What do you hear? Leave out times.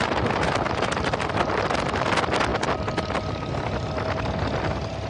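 Abra water taxi's engine running steadily under way, with wind buffeting the microphone. A faint whine rides on the engine note and comes and goes.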